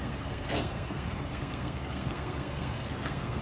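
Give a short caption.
Starch-and-egg-coated chicken pieces deep-frying in a wok full of hot oil: a steady, dense sizzle and bubbling.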